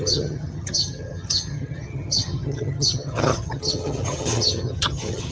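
A small bird chirping over and over, short high chirps about two a second. A few soft clicks and rustles come from eating with bare hands.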